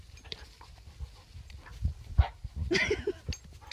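A puppy gives a short, high, pulsing yelp about three seconds in, over an uneven low rumble.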